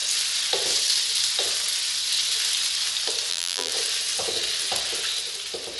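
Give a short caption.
Mustard greens stir-fried in hot oil in a metal wok.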